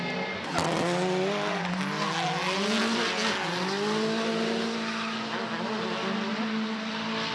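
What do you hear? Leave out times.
Drift cars' engines revving hard, their pitch climbing and dropping over and over as the throttle is worked through the slides, with tyres squealing.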